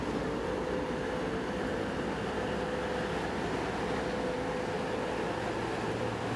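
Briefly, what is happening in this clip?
A diesel-hauled passenger train pulling out slowly.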